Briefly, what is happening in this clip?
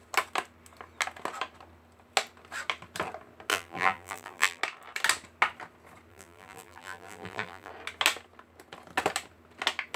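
Plastic blister packaging and its cardboard backing crackling and crinkling in quick irregular bursts as it is pulled open by hand.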